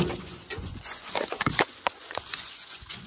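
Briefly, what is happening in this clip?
Footsteps crunching through dry brush and leaves, with irregular snapping and cracking.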